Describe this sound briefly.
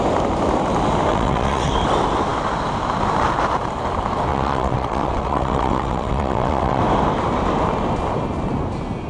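Steady wind rushing over the camera microphone during a descent under a parachute canopy.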